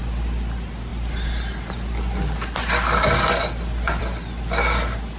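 Metal scope mount being slid and pushed onto a Benjamin 392 air rifle's receiver by hand: a click and a short metal-on-metal scrape about three seconds in, another scrape near five seconds and a sharp click just after. A steady low hum runs underneath.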